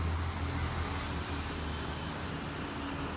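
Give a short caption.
Train approaching.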